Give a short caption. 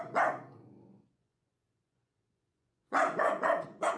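Miniature dachshunds barking in quick runs of three or four barks.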